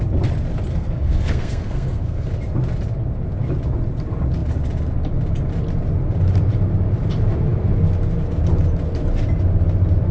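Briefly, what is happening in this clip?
Cabin noise inside a Winnebago Journey 37H diesel pusher motorhome under way on a rough road: a steady low rumble of engine and road, with frequent rattles and clicks from the coach.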